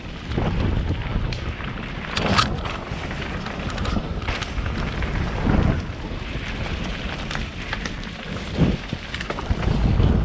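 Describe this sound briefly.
Mountain bike riding down a rough dirt forest trail, heard from a helmet-mounted camera: wind buffets the microphone in a continuous low rumble, while the tyres on dirt and the bike rattling over bumps give many sharp knocks throughout.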